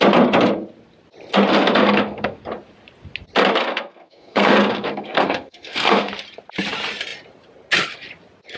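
Shovel digging into dry earth and tipping it into a metal wheelbarrow: a gritty scrape and crunch about every second, some eight strokes in all.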